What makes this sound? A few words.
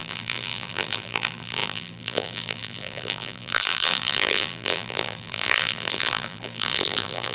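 plastic bag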